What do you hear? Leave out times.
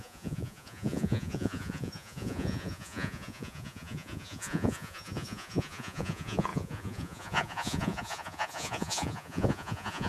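A boxer panting in quick, repeated breaths, out of breath from play.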